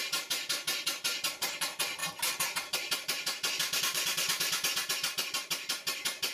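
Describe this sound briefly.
Full-size vertical marine steam engine running on the bench.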